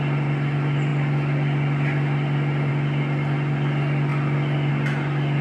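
Steady low machine hum, one constant pitched tone with fainter overtones and a light hiss above it, unchanging throughout.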